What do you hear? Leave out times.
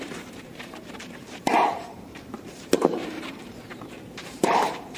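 A clay-court tennis rally.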